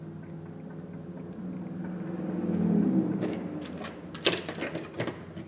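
A steady low hum that grows louder about two and a half seconds in, then a quick run of small sharp clicks and taps from an iPhone being handled.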